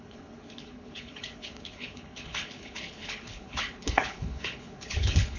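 Two beagles rough-playing: paws and claws scuffling and pattering on a wooden floor, growing busier, with heavier thumps in the second half as they tumble and jump onto a sofa. A brief vocal sound from one of the dogs near the end.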